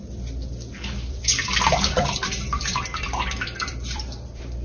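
Water splashing and dripping in a stainless steel bowl as hands lift soaked young butterbur shoots out of it, the water running off the leaves and stems. The splashing starts about one and a half seconds in and dies away after about four seconds.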